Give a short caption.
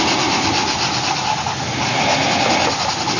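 Tombow Irojiten coloured pencil shading on paper: soft, repeated scratchy strokes, back and forth.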